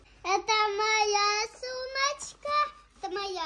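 A young child singing in a high voice, holding drawn-out notes in several short phrases without clear words.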